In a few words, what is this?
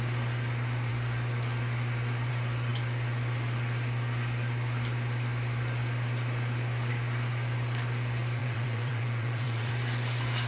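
hum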